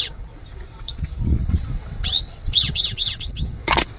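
Caged goldfinch singing in bursts of rapid, high twittering chirps with quick rising and falling sweeps, the longest burst starting about two seconds in. A sharp click sounds near the end.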